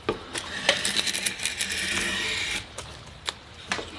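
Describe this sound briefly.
A curved carving blade shaving long curls from a board as it hollows it out.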